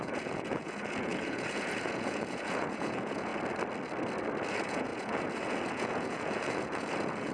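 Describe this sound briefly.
Bicycle rolling over a gravel path: a steady crunch and rattle of the tyres and frame, with wind buffeting the mounted camera's microphone.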